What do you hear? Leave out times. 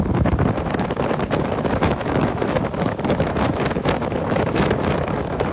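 Wind rushing over the microphone of a camera on a moving motorbike, mixed with the bike's engine and road noise: a steady, loud rush with frequent small crackles.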